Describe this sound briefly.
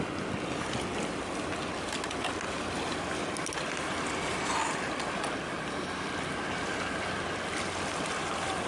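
Steady harbour ambience across open water: a continuous wash of noise over a low hum.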